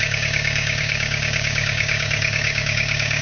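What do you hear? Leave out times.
Toyota 3L 2.8-litre four-cylinder diesel running on a freshly rebuilt injection pump.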